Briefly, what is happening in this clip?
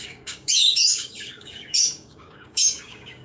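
Rosy-faced lovebirds giving sharp, high-pitched squawking calls in scattered bursts.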